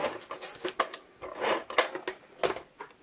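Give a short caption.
Scotch Advanced Tape Glider (ATG tape gun) dispensing double-sided adhesive tape onto the back of a paper panel.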